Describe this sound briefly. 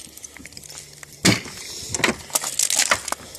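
A bunch of keys jangling on its ring.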